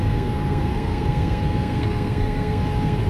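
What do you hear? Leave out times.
Airliner cabin noise in flight: a steady roar of engine and airflow, strongest in the low end, with a thin steady whine over it.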